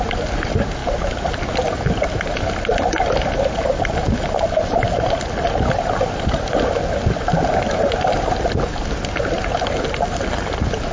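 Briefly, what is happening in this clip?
Muffled underwater sound of shallow reef water: a steady low rush of moving water, scattered with many short sharp clicks and crackles.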